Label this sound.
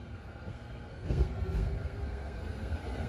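train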